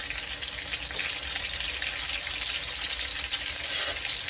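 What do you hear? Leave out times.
Spaghetti with shrimp and garlic sizzling in a nonstick frying pan as it is tossed with a wooden spatula.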